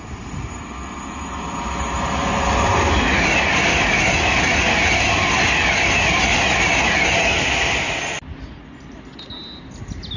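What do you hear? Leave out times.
Two trains passing at speed on the main line, one after the other.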